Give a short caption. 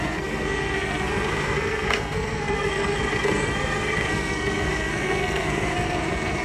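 3,000 lb electric ATV winch on a truck-bed crane whining under load as it hoists a firewood log, over a steady low hum.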